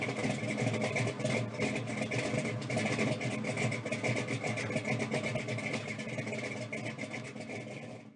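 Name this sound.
car engine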